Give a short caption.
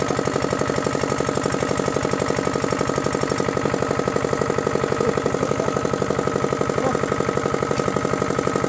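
Kirloskar single-cylinder diesel engine driving a water pump, running with a steady, even chug.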